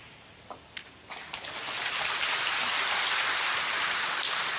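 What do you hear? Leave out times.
Snooker balls clicking as the shot is played.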